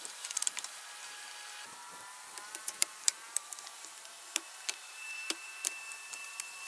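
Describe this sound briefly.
Stones knocking against each other in sharp, separate knocks as rocks are lifted and set down while digging among a pile of flat stones.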